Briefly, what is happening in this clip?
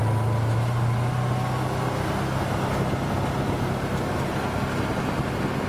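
ATV engine running steadily under way at a constant pace, with a low, even drone and tyre noise from the gravel track.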